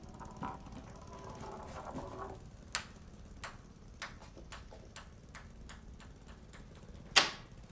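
A run of about a dozen sharp clicks that come faster and faster, then a loud knock, and near the end a double knock as kitchen cabinet doors under a sink are pulled open.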